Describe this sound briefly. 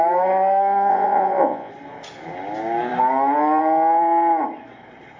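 Recorded cow mooing played through a high-output speaker built into a model barn: two long moos.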